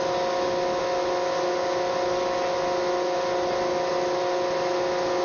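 Steady machine hum with several fixed tones over a light hiss, from the fuel station's air pump compressor running while the trailer tyre is being filled.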